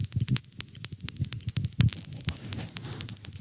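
A quick, irregular run of clicks over soft, uneven low thumps.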